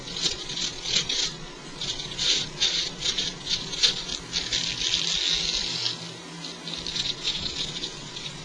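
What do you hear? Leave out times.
Close, irregular crinkling and rustling of rolling paper and dry herb in the fingers as a joint is rolled.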